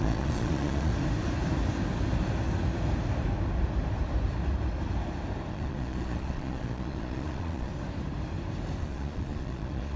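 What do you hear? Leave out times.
Freight cars rolling steadily across a steel girder railway bridge: a continuous low rumble with scattered sharp clicks from the wheels.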